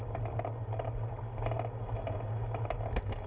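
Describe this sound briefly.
Bicycle rolling steadily along a concrete sidewalk, heard through a handlebar-mounted GoPro: a continuous low rumble of tyre and handlebar vibration, with scattered small clicks and knocks from bumps and slab joints.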